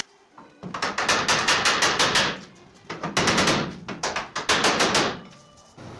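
Quick back-and-forth scraping strokes by hand along a bare steel truck frame rail, about seven a second, in three bursts. A pneumatic disc sander cuts off just at the start.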